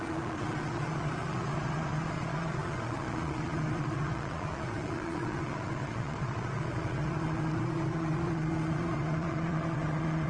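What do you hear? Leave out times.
Marine diesel engines running steadily in a ship's engine room: a loud, even drone with low hum tones that come and go.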